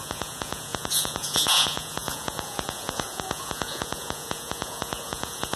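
Rapid, evenly spaced clicking, about seven clicks a second, over a steady low hum and hiss, with two brief soft rustles between a half and one and a half seconds in.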